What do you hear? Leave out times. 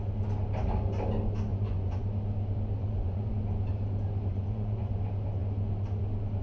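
Steady low machinery hum in a ship-to-shore container gantry crane's operator cab.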